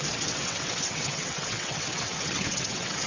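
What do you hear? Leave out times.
Heavy rain pouring onto a paved road and wet ground, a steady dense hiss.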